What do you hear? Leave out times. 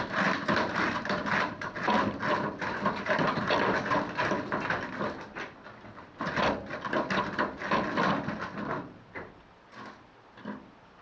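A rotten, rusted steel roof-gutter strip on a VW T2 bus is bent and wrenched by gloved hands until it tears free. It is a dense, irregular run of cracking, crackling and scraping metal.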